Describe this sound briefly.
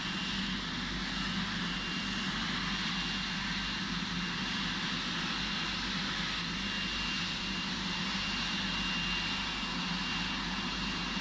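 Jet engine running steadily: a loud, even rush of noise with a thin high whine.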